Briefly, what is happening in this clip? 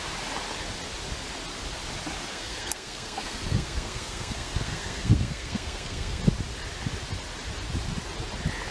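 Steady hiss of wind through foliage.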